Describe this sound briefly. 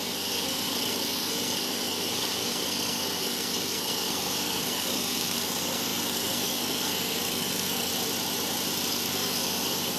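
Preheating burner of a thermite rail-welding kit burning steadily with a hiss at the rail joint, over the steady drone of a small engine.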